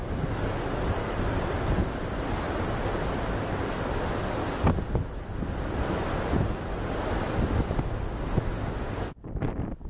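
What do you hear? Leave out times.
Wind buffeting the camera microphone over a steady wash of ocean noise, gusting unevenly, with two brief sudden dips.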